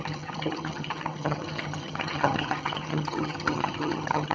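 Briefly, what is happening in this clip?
A spoon stirring hot used frying oil with melted rosin in a metal pot, scraping against the pot and swishing through the liquid in irregular strokes.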